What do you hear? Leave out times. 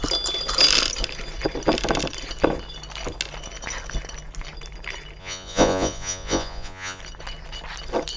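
Two toy poodles eating dry kibble from shallow dishes, close to the microphone: a dense run of quick clinks and crackles as kibble rattles against the dishes and is crunched.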